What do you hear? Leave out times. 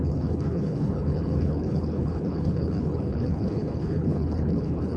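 Cabin noise of an Airbus A320 in flight: a steady roar of engines and airflow with a deep drone.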